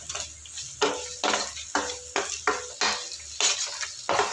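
Wooden spatula stirring and scraping sliced onions and tomatoes around a non-stick pan, in about nine quick strokes, over the sizzle of them frying in oil.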